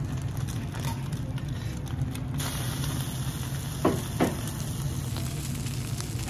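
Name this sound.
frying egg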